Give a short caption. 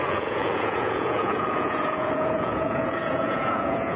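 Helicopter flying low passes and aerobatic manoeuvres: a steady rush of rotor and engine noise with a whine that slowly rises and falls in pitch.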